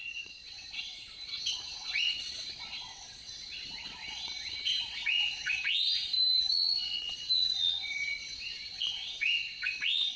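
Songbirds chirping, many short high calls and sweeping notes overlapping. The calls are sparse at first, grow busier and louder about halfway through, then fade out near the end.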